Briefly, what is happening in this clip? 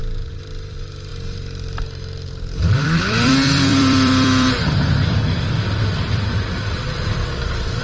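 Ski-Doo Summit 600R E-TEC snowmobile's two-stroke engine running under changing throttle, its pitch rising and falling.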